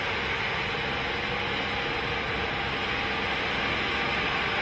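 Track-laying train's machinery running, a steady even hiss over a low rumble that grows slightly louder near the end.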